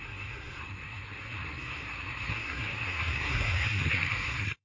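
Motorcycle engine running as the bike rides a gravel track, under a steady rushing noise of wind and tyres. It gets louder near the end and cuts off abruptly about four and a half seconds in.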